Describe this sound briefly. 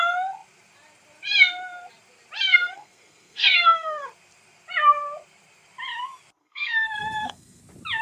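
Kittens mewing over and over.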